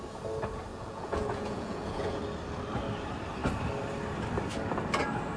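Linke-Hofmann-Busch articulated tram passing close by, its wheels clacking over the rails with a run of irregular sharp clicks over a steady rumble, the clicks coming more often in the second half.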